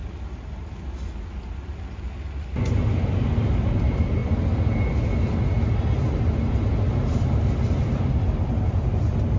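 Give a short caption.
Steady low rumble of an E7-series Shinkansen running at high speed, heard inside the passenger cabin.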